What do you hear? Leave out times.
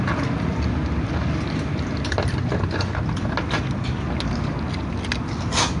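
Several cats crunching dry kibble: many short, irregular crunches and clicks as they chew and pick pellets off a plastic tub, over a steady low rumble.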